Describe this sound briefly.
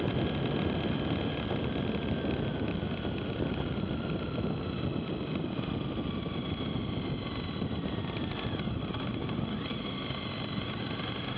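Motorcycle engine running at road speed under a steady rush of wind and road noise.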